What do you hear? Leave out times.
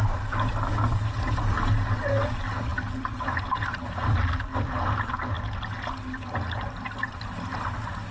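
Wind buffeting the camera microphone over water rushing and splashing along the hull of a VX One sportboat sailing fast.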